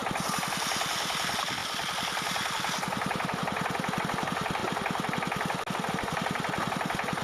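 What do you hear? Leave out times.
Wood band sawmill running, its Dongfeng diesel engine chugging steadily in fast, even beats. Three short stretches of added hiss come over the engine.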